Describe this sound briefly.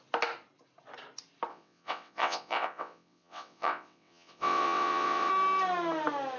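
Hardwood blocks knocking and clacking against each other and on a wooden workbench as they are set down and arranged, in many separate knocks.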